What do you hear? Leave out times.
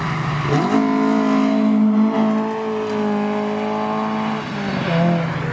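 Rally cars driven hard on a gravel stage: high-revving engines with pitch that dips and steps at gearshifts and lift-offs, one car.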